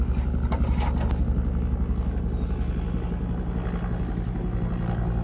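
A motor running steadily with a low, pulsing hum. A few light clicks come about a second in.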